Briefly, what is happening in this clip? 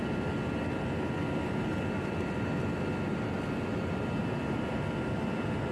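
Steady cabin noise of a jet airliner climbing after takeoff, heard inside the cabin by the wing: the continuous din of the turbofan engines and airflow, with faint steady whining tones over it.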